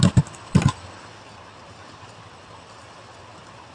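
Computer keyboard keystrokes: a quick run of about five key taps in the first second, then near-silent room tone.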